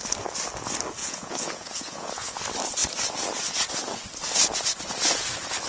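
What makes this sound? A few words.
footsteps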